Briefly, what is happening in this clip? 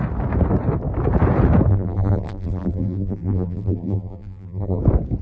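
Wind buffeting the microphone, a gusting rumble that keeps rising and falling.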